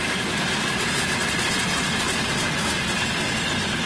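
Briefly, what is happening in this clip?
Freight train wagons (tank cars and covered hoppers) rolling steadily past, the wheels clattering over the rail joints, with a steady high-pitched wheel squeal running through it.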